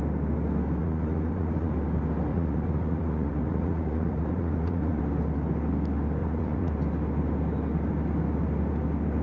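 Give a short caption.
Steady in-flight cabin noise of an Airbus A319-111, heard inside the cabin: an even drone of its CFM56-5B5 jet engines and airflow over the fuselage, with a steady low hum underneath.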